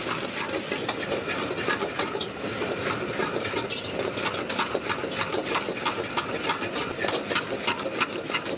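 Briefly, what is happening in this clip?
A metal ladle rapidly knocks and scrapes around a wok as noodles are stir-fried over a high flame, with constant sizzling.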